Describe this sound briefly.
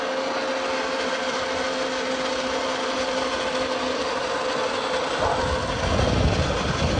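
Zipline trolley pulleys rolling along the steel cable: a steady, even whirring hum with faint held tones in it.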